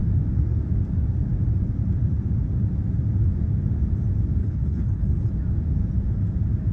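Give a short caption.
Steady low rumble of engine and airflow noise inside the cabin of a Boeing 787 on night approach, with a faint steady hum.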